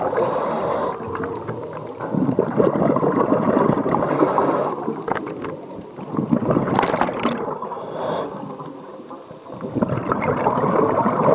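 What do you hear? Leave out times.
Scuba diver breathing through a regulator underwater.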